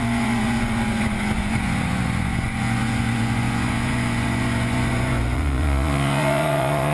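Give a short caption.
Sport-bike engine heard from on board at high revs, its pitch climbing under acceleration and dropping sharply at gear changes and braking several times, over a steady rush of wind noise.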